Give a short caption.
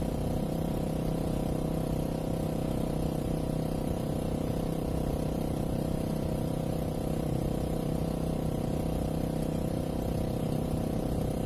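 Small gasoline engine on an outrigger fishing boat running steadily at an even, unchanging speed.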